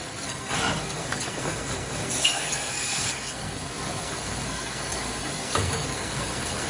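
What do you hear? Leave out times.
Automatic cartoning and collating line running: a steady mechanical noise of conveyors and pneumatic grippers, with hisses of air. The sound cuts out suddenly and briefly several times.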